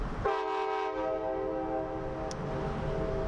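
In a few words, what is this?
train horn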